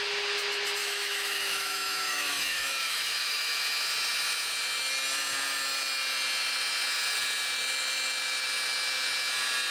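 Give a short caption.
Electric hand drill boring through a steel plate, guided by a clamped bearing's mounting hole.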